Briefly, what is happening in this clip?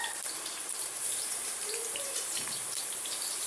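Coconut oil sizzling and crackling in a kadhai over low heat, with freshly added coarsely ground amla and leaves frying in it: a steady hiss with scattered small pops.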